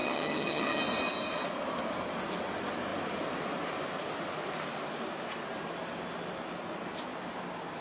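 Barcelona low-floor electric tram running on street track: steady rolling noise, with a high whine from its electric drive for the first couple of seconds.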